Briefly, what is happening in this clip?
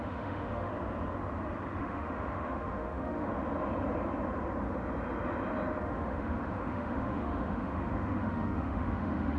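Boeing 737 MAX 9 airliner with CFM LEAP-1B turbofan engines on final approach, gear down.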